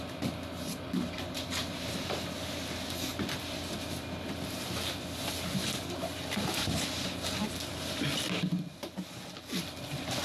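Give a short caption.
Cardboard boxes scraping and rubbing as a boxed subwoofer is worked out of its outer shipping carton, with scattered small knocks and a few louder thumps.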